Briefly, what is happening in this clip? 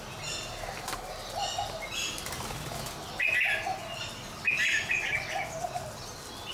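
Outdoor birdsong.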